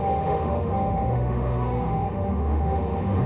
Cetatuia Park, Klausenburg, Rumänien - Cluj, Fortress Hill project, water fountain sculptures
At the temporary sound park exhibition with installation works of students as part of the Fortress Hill project. Here the close up recorded sound of the water fountain sculpture realized by Raul Tripon and Cipi Muntean in the first tube of the sculpture.
Soundmap Fortress Hill//: Cetatuia - topographic field recordings, sound art installations and social ambiences
Cluj-Napoca, Romania